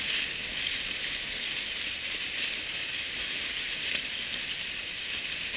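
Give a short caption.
Sled sliding down a packed-snow slope: a steady, high hiss of the sled on the snow.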